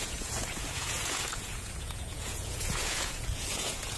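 Footsteps and handling in dry fallen banana leaves and undergrowth: rustling with a few irregular crackles.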